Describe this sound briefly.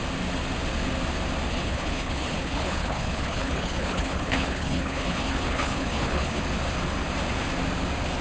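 Steady machinery drone from container cargo loading, a gantry crane lowering a container into a ship's hold.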